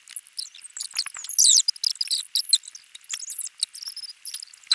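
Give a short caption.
A bathing sponge is rubbed over short hair to twist it into locks, making an uneven scratchy, crackling rustle.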